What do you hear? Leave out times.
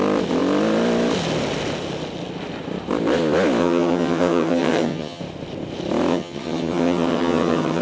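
Dirt bike engine being ridden hard, revving up and easing off again and again as it climbs through the gears and backs off.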